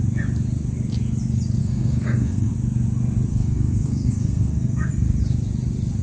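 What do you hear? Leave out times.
Outdoor ambience.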